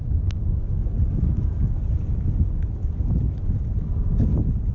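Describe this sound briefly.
Wind buffeting the microphone, a loud, uneven low rumble that runs on without a break.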